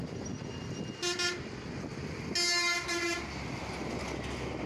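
Road traffic noise with a vehicle horn honking twice: a short honk about a second in, then a longer one a moment later.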